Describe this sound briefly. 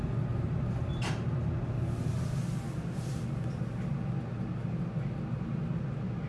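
Urban traction elevator cab in motion: a steady low hum from the car running in the shaft.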